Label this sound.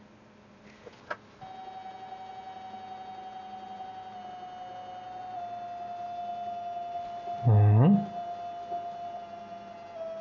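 stepper motor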